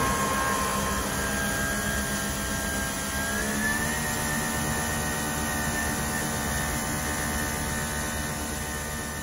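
Nespresso VertuoPlus Deluxe capsule machine brewing: a steady motor hum and whir as it spins the capsule and pours the coffee. The pitch rises slightly about three and a half seconds in, and the sound begins to fade near the end as the brew finishes.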